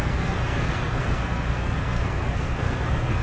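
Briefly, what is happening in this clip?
Mercedes-Benz Actros truck driving along a street, heard from inside the cab: a steady low engine drone with road noise.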